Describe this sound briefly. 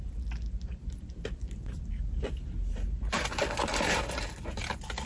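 A person chewing a crispy fried-chicken burger, soft mouth clicks and crunches over a low steady rumble.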